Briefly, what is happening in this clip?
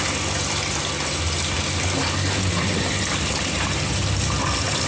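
Food frying in oil in the inner pot of an electric rice cooker: a steady sizzle with faint small crackles.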